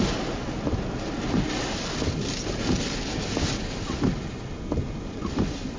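Hurricane eyewall wind and heavy rain lashing a vehicle, heard from inside the cabin: a steady rush broken by frequent, irregular thumps against the body.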